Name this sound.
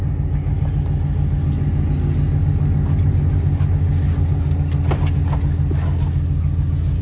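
engine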